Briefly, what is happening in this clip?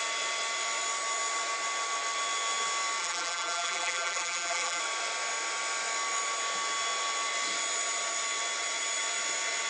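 Handheld craft heat gun running steadily, a constant rush of blown air with a steady high motor whine.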